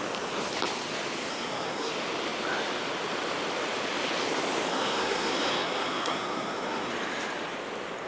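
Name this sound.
ocean surf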